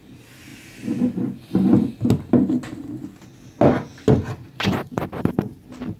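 Hard plastic parts of a 3D-printed spine model being handled: rubbing and knocking, then a run of sharp clicks and taps as a piece is taken off and set down on a desk, loudest around three and a half to four and a half seconds in.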